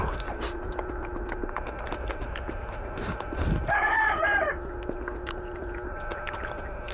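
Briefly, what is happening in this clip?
Chewing of raw Malabar spinach (alugbati) leaves, with many small crunches and clicks.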